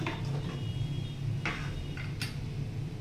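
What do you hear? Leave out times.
Light clicks and taps as batasha sugar drops are set down on small brass offering plates and vessels, about six separate clicks, over a steady low hum.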